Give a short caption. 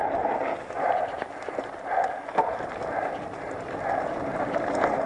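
Mountain bike descending a rough dirt trail: the steady rumble of tyres over dirt and stones, with constant rattling and knocks from the bike and wind on the microphone.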